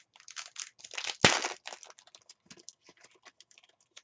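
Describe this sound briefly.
Foil wrapper of a trading-card pack being torn open and crinkled by hand: a run of crackling rustles.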